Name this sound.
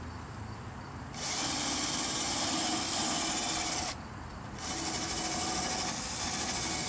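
power tool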